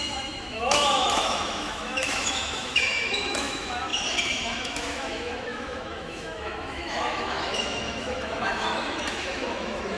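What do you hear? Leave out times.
Badminton rally in a large sports hall: repeated sharp racket strikes on the shuttlecock, short squeaks of court shoes on the floor, and indistinct voices of players and onlookers echoing in the hall.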